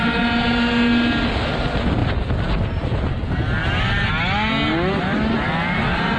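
Small two-stroke racing scooter engines running at high revs: a steady high-pitched note, a rougher, lower patch from about a second in as the throttle eases, then climbing in pitch around four seconds in as the throttle opens again. Other scooters' engines close by overlap at different pitches.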